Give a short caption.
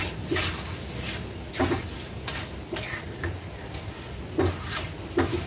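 Silicone spatula stirring wet grated raw mango and sugar in a non-stick pan: a handful of short stirring strokes at irregular intervals.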